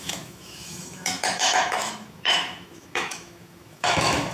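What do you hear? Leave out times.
Wooden spatula scraping granulated sugar off a ceramic plate into a glass bowl, as a run of short, soft scrapes and light knocks of dishware.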